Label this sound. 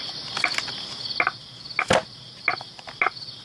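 yawn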